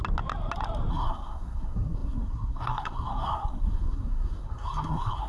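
Fishing reel's drag whining in short, wavering runs as a hooked fish pulls line, with a quick run of sharp clicks about half a second in.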